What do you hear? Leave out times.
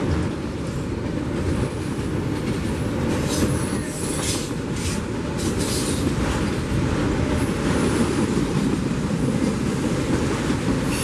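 Freight train of autorack cars rolling past: a steady rumble of steel wheels on the rails, with clicking and clanking as the wheels cross the rail joints. A few short, high-pitched wheel squeals.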